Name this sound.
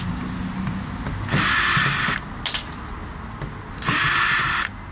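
cordless drill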